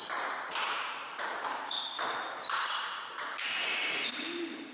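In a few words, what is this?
table tennis ball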